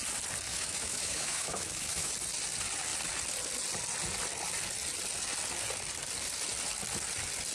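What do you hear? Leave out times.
Food frying in hot oil: a steady sizzle thick with small crackles.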